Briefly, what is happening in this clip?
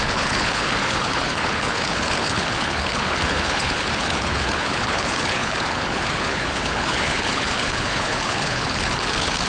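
City traffic on wet roads mixed with steady rain hiss.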